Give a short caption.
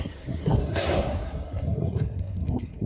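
Power drill driving screws into corrugated metal roofing sheets.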